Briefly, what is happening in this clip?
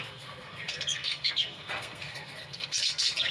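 A flock of budgerigars and cockatiels chattering and chirping.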